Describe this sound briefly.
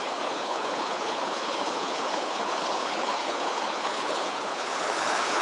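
Rough sea surf breaking on the shore after a storm.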